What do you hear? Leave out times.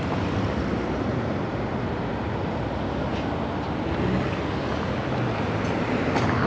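Street traffic noise along a downtown road.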